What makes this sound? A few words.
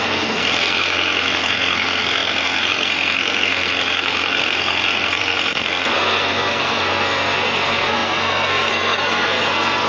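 welder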